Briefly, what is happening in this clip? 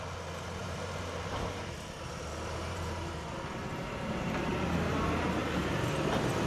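A JCB Fastrac 2140 tractor's diesel engine running steadily as it plows snow.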